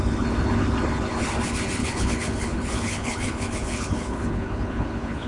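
Chalk being wiped off a small chalkboard by hand: a run of quick back-and-forth rubbing strokes, about five a second, lasting about three seconds. A steady low rumble runs underneath.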